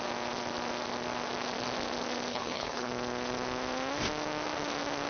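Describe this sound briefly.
Model airplane's motor and propeller running at steady throttle over a strong rush of air.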